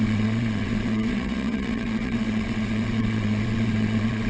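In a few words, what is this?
aircraft engine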